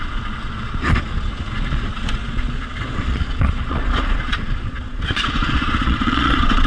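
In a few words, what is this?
dirt bike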